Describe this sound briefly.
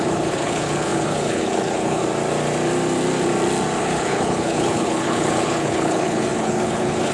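Rock crawler buggy's engine working up a steep rock climb.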